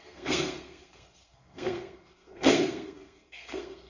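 A metal lever-arm citrus press worked by hand, squeezing lemon halves: four clunks and scrapes about a second apart as the lever is pulled down and lifted, the loudest near three seconds in.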